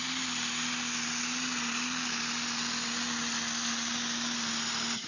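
A tractor engine running loud and steady at high revs, as in a pull. The sound drops away abruptly near the end.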